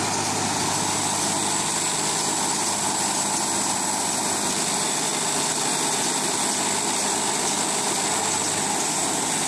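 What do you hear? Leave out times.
Tractor engine running steadily, driving a small PTO-powered round baler that is packing sugarcane bagasse into a bale, with the baler's steady mechanical whir.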